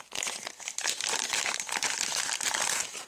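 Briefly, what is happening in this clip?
Clear plastic bag wrapped round a network hub crinkling and rustling as the hub is lifted out of its foam packing and handled.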